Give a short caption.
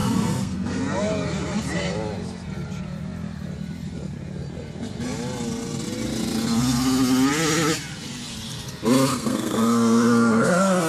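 Dirt bike engine running loudly, its revs rising and falling.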